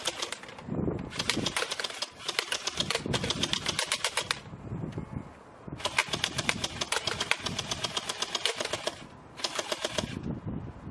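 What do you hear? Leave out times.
LeHui AK-74U toy gel-ball gun firing on full auto.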